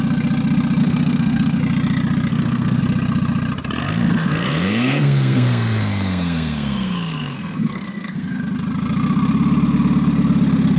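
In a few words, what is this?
car engine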